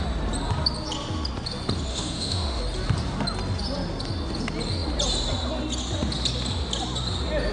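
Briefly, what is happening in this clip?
Live basketball game play: a ball bouncing on a hard court with scattered sharp thuds, and many brief high-pitched squeaks of sneakers on the court surface.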